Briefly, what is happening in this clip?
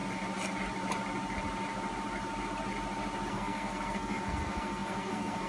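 Steady room hiss with a constant electrical hum and a thin high whine. Under it is the faint scratch of a mechanical pencil's graphite hatching on paper.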